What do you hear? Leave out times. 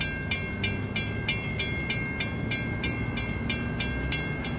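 A DART light rail train passes the crossing.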